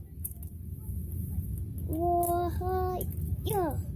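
A child's voice singing two held notes in a row, then a short falling vocal slide near the end, over a steady low hum.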